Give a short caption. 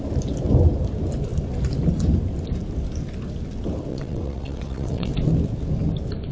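Thunderstorm: continuous rolling thunder over steady rain, with faint ticks of raindrops.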